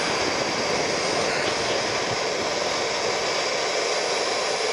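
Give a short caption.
A model jet turbine (100N class) running in a BVM F9F-6 Cougar RC jet, heard from a camera on the airframe as a steady rushing whine through landing approach and rollout.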